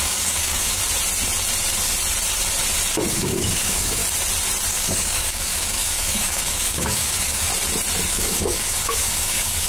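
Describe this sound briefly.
Onions, green chillies and turmeric sizzling steadily in hot oil in a nonstick frying pan, with a few scattered knocks and scrapes of a wooden spatula stirring them.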